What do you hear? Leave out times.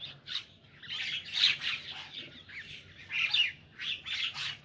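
A flock of mynas feeding together, giving a dense, continuous chatter of many overlapping harsh squawks and calls.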